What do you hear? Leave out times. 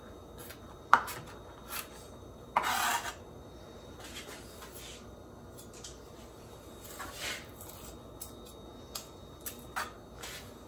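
Chef's knife chopping garlic cloves on a plastic cutting board.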